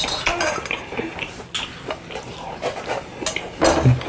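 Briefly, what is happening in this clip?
Metal spoon clinking and scraping against a brass bowl while rice is scooped from it, with scattered short clinks throughout.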